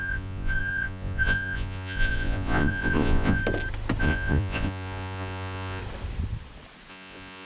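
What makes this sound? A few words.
car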